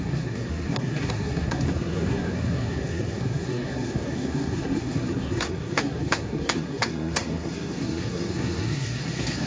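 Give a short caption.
Steady low rumble of nearby street traffic engines. Over it, scattered sharp clicks and scrapes of a metal ladle and sieve working kernels through hot roasting sand in an iron pan.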